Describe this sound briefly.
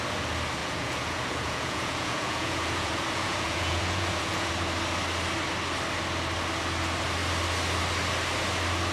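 City bus running, heard from inside the cabin: a steady low engine drone under even road and rattle noise.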